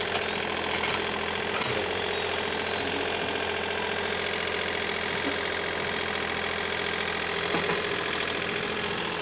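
A mini excavator's engine runs steadily while the machine works, with a couple of short knocks about one and a half and seven and a half seconds in.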